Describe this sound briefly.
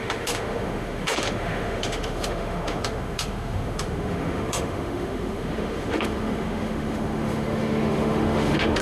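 Small tools and plastic intake parts being handled on a workbench while the MAF sensors are taken off the stock intakes: about a dozen light, scattered clicks and taps over a steady hum.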